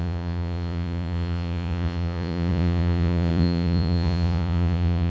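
Road traffic going by: a steady low rumble of vehicle engines.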